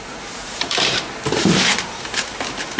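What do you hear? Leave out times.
Handling noise as a sneaker and paper are moved about on a cardboard shoebox: a few short knocks and rustles as the shoe is set down and straightened on the box lid.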